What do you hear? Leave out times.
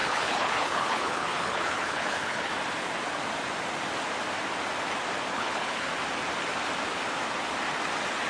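Vehicles driving through floodwater on a road, their tyres throwing up a rushing spray of water.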